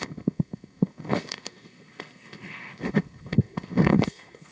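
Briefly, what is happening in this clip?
Handling noise: irregular clicks, knocks and short rustles of plastic being moved about.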